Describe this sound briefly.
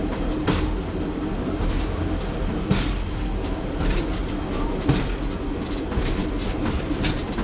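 Class 101 diesel multiple unit under way: a steady drone from its underfloor diesel engines with irregular knocks and clicks as the wheels pass over rail joints.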